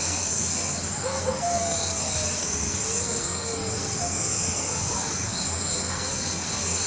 Soundscapes > Nature
Night Alley Ambience – Crickets and Distant Dogs (Goa)